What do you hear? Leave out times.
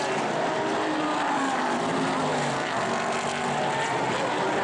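Several sports-prototype race cars running through corners, their engine notes repeatedly falling and rising in pitch as they go by, with one car's note overlapping the next.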